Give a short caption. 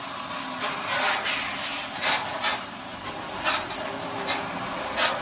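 Slow road traffic beside container trucks heard through a dashcam.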